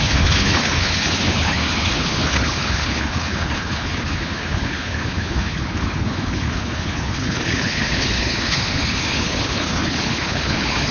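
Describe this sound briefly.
City street traffic.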